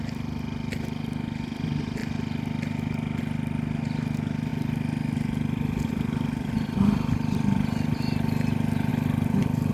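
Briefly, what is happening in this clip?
A steady low engine hum that grows gradually louder.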